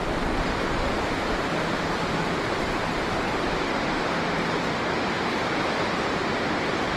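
Steady rush of white water in a boulder-strewn mountain stream. A deeper rumble underneath fades out about one and a half seconds in.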